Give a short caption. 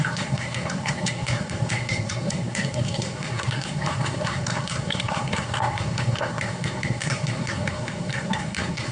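A metal fork beating raw eggs in a ceramic bowl: quick, steady clicks of the fork against the bowl's sides and bottom.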